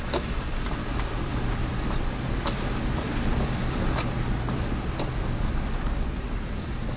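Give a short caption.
A 4x4's engine running at low revs as it crawls over a rocky dirt track, heard from inside the cabin, with frequent knocks and rattles from the body and suspension over the bumps.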